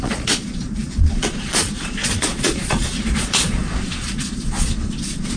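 Scattered sharp clicks and light knocks of things being handled on a workbench, with a dull thump about a second in.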